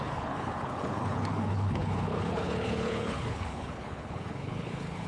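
Husqvarna Svartpilen 401's single-cylinder engine running at low road speed with wind noise, louder about one and a half seconds in and easing off after.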